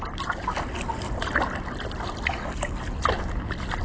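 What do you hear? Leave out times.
Kayak paddle strokes: the blades dip and splash, and water trickles off them in irregular spatters.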